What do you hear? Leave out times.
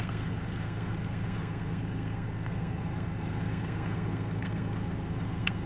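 A motor vehicle engine idling steadily, a low even hum.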